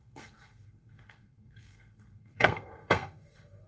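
Sharp knocks of kitchen items being handled and set down: a faint knock, then two loud knocks about half a second apart a little past halfway.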